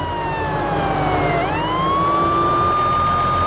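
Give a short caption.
A siren wailing through two slow cycles.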